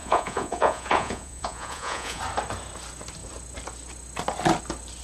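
Hands handling cardstock and a plastic die folder on a desk: a run of light taps and paper rustles, then one sharper click near the end.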